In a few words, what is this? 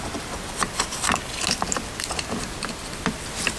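oil pump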